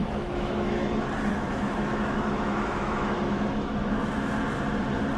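Shop dust-collection vacuum running with a steady hum and rush of air, drawing through a four-inch flexible hose to suck up sawdust from the floor.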